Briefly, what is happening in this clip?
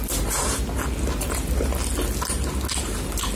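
Close-up eating sounds of a person chewing rice with curried bamboo shoots and greens: wet chewing and lip smacks, with sharp mouth clicks at irregular intervals, over a faint low hum.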